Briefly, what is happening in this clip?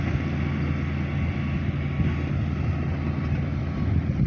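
Crawler bulldozer's diesel engine running steadily, with a few short knocks over it.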